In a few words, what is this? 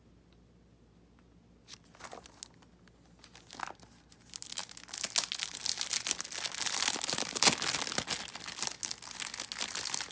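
plastic wrapping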